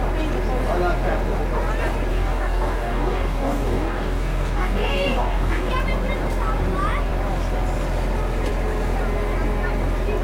Bergstation Großer Arber, Bayerisch Eisenstein, Deutschland - Ausgang Bergstation Große Arber
Winterstimmung am Großen Arber.